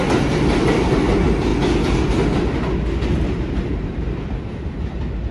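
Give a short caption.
New York City Subway L train running along the track, its wheels clicking over the rail joints under a steady rumble.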